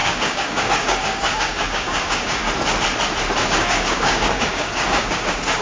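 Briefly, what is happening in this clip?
Passenger train car running along the track, its wheels making a steady, rapid clickety-clack over a continuous rolling rumble.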